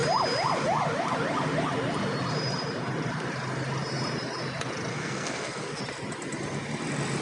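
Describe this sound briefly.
A fast-warbling siren.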